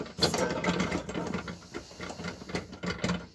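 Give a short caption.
Screwdriver turning the screws that hold the top plate of a Salter parcel scale, a fast run of small clicks and scraping of metal on metal. It comes in three stretches.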